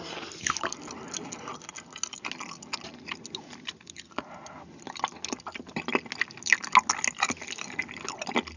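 Close-miked wet chewing and lip smacking of noodles in a creamy spicy sauce, with the sticky squish of chopsticks lifting noodles out of the sauce. Many small, irregular, wet clicks.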